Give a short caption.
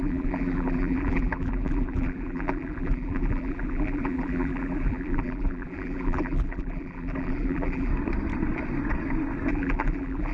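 Bicycle rolling along a sandy dirt road, heard through a GoPro mounted on the bike: a steady, muffled rumble of tyres and wind with frequent small clicks and rattles from the bike.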